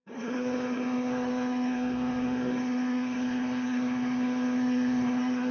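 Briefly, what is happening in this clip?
Zhan Fei three-head CNC mortising machine running, its spindle motors giving a steady pitched hum over a hiss.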